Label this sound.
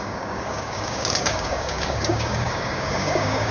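pigeon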